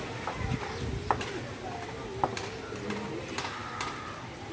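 Open-air background of faint distant voices and birds, with a few sharp knocks.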